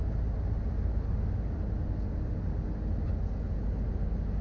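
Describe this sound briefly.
Cab interior of a 2013 Scania R440 truck on the move.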